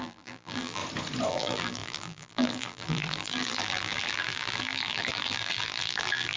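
Flour-coated peanuts sizzling and crackling in hot oil as they are scooped out with a wire-mesh strainer, fried brown and done. The crackle is broken by short quiet gaps at first, then runs steadier and louder from about two and a half seconds in.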